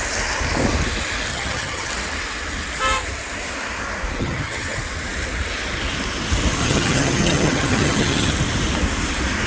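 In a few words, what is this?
wind noise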